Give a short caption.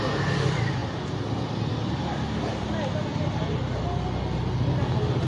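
Busy street at night: a continuous din of people talking in a crowd, with cars and motorbikes passing close by.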